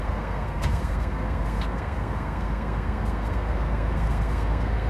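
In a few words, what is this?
vehicle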